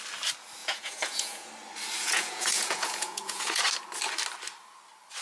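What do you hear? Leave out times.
Plastic freeze-dried ration pouches crinkling and rustling as they are handled and stood up on a table: an irregular run of small crackles and taps.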